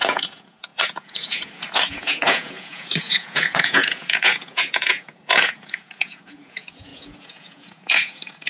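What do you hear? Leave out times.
Fingers working an interchangeable lens into a Das Optics sunglasses frame: irregular small clicks, creaks and scrapes.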